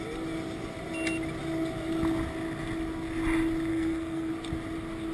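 Steady hum of chairlift machinery with a faint overtone, with a few light clicks of skis and poles.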